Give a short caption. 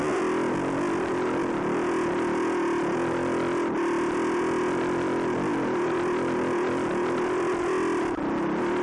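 A 440cc dirt bike's engine running loud and close to the mic while riding a trail, its note rising and falling with the throttle.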